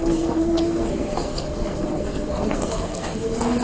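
Close-up eating sounds of instant fried noodles: soft slurps and wet mouth clicks as a forkful of noodles is sucked in and chewed. Faint and irregular.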